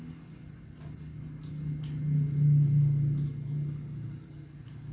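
A low engine hum, like a vehicle passing, that swells to a peak about halfway through and fades again over about three seconds, with a few faint clicks.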